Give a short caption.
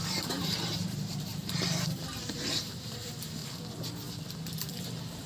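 A steel ladle stirring a thick, steaming rice-flour and meat ghonto in a large metal pan: irregular wet slaps and splatters as the batter is lifted and poured back, with a few sharp clicks.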